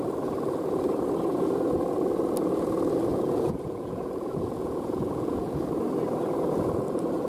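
The rattan bow hummer (guangan) on a Balinese bebean kite droning steadily in strong wind, easing a little about three and a half seconds in.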